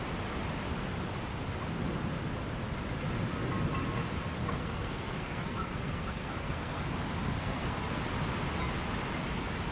stormy day (force 7-8), birch trees swaying in the wind
the city, the country & me: june 13, 2013